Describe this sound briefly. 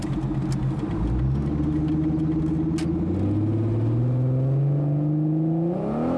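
Paxton-supercharged 3.5-litre V6 of a 2001 Plymouth Prowler, with headers and modified exhaust, heard from the driver's seat. It runs steadily at low revs.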